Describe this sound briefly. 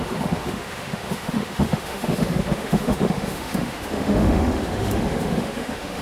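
Rain falling with thunder rumbling, starting suddenly after a moment of silence.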